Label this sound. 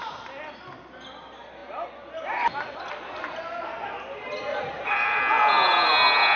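buzzer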